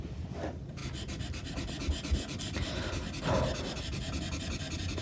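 Pastel pencil scratching on sketch paper in rapid, short shading strokes, faint, starting about a second in.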